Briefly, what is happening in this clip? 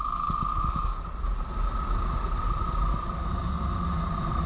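Motorcycle riding a gravel road: the engine runs steadily under wind rush and a low rumble, with a steady whine throughout and scattered short knocks in a couple of places.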